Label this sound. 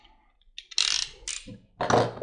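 plastic bag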